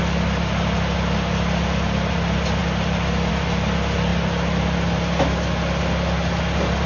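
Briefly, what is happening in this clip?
Vermeer BC1500 brush chipper's engine running steadily at full throttle.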